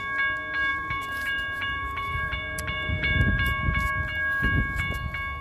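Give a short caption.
Railroad crossing warning bell ringing continuously in quick, even strokes while the crossing stays activated with no train, its gate arm stuck on the overhead lights.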